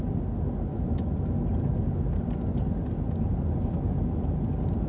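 Steady low rumble of a running vehicle.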